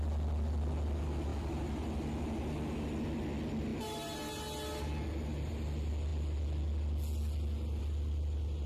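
Passenger train running past at close range with a loud, steady low rumble. About three and a half seconds in, a train horn sounds for about a second.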